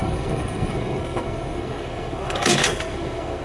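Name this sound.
gunfire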